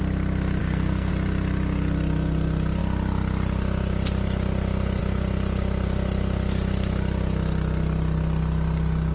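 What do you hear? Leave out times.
Small engine-driven water pump running at a steady speed, pumping water up to the fishpond.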